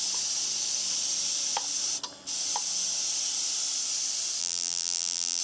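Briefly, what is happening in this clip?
Compressed nitrogen hissing steadily out of a loosened valve as the pressure-test charge bleeds off a mini-split heat pump's line set and indoor coil.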